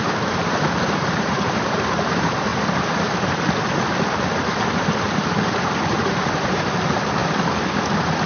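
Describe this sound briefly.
Water flowing steadily in a frozen river, an even, unbroken rush of running water.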